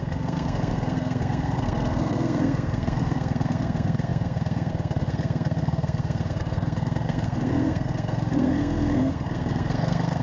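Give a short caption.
A vehicle engine running steadily on the move, its note wavering a little as it is ridden.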